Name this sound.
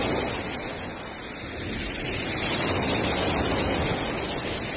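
sea waves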